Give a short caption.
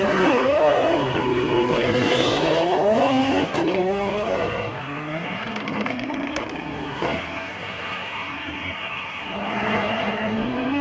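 Lamborghini Aventador SVJ's V12 engine accelerating hard, its pitch climbing in steps through several gear changes.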